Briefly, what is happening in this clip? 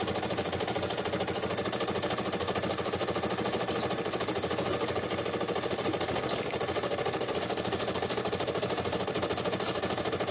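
Brother SE600 embroidery machine stitching steadily: a fast, even rattle of needle strokes.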